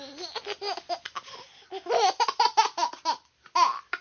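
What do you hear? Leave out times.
A baby laughing in runs of short, rapid laughs, starting with a loud high-pitched laugh.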